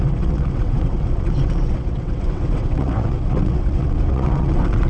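Wind and tyre noise heard inside a moving car on a rain-soaked road: a steady low rumble that grows slightly louder near the end.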